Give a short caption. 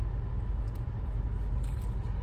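Steady low hum of a car idling, heard inside the closed cabin, with a few faint soft sounds of a tortilla wrap being bitten and chewed.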